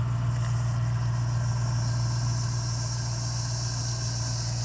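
Steady low hum of an idling engine, unchanging throughout, with a faint even hiss high above it.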